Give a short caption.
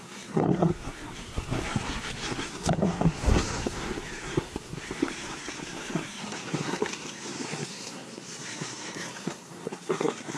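A bass being fought and reeled to a fishing kayak with a baitcasting reel: a steady outdoor hiss of wind and water, broken by several sharp knocks and thumps.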